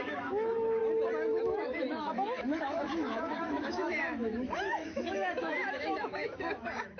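Excited chatter of several women's voices talking and exclaiming over one another, with one long drawn-out exclamation about half a second in.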